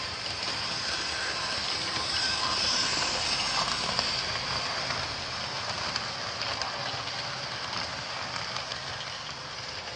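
Model train running past on the layout track: a steady whirr of motor and wheels with a few light clicks. It gets louder as the train passes close, two and a half to three and a half seconds in, then stops abruptly near the end.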